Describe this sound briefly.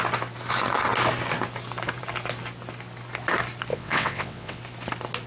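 A sheet of scrap paper crinkling and rustling as it is handled and folded, with a few light ticks.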